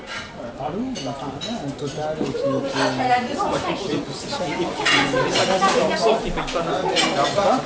Paris, France - Paris restaurant
Into a Paris restaurant, hubbub of the clients and two people talking about the actual french political problems.